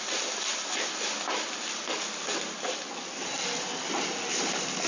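Spatula stirring and scraping mashed potato and fried onions around an earthen kadai, in repeated uneven strokes, over a light sizzle of hot oil.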